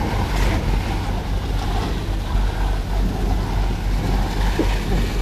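Concrete pump truck's diesel engine running steadily, a constant low drone under an even wash of machine noise.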